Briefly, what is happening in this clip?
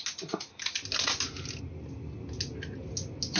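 Hands handling and pressing on the metal top cover of a hard disk drive: scattered sharp clicks and taps on the lid.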